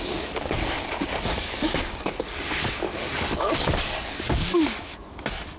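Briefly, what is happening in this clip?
Large flat-pack cardboard boxes being shoved into a car's back seat: cardboard scraping and sliding against the seats.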